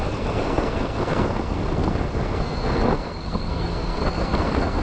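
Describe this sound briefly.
Wind buffeting the microphone of a Kawasaki Z900RS ridden at road speed, with the bike's four-cylinder engine running steadily underneath. There are two brief whooshes along the way.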